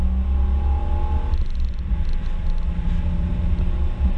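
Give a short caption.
Ford Capri Mk2 3.0's Essex V6 engine accelerating, heard from inside the cabin with a heavy low rumble.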